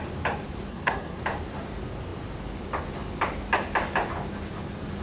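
Chalk tapping and scraping on a blackboard while words are written: a run of short, irregular clicks.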